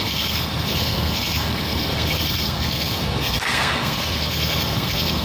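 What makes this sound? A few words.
firework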